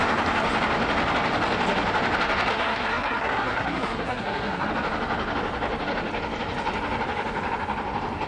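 Steam-hauled passenger train running away along the track, its coach wheels clattering on the rails, the sound slowly dying away and fading out near the end.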